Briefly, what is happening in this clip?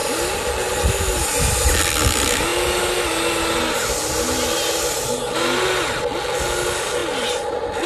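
Huina 1593 radio-controlled excavator's electric motors whining steadily, the pitch rising and falling over and over as the boom, arm and bucket are worked.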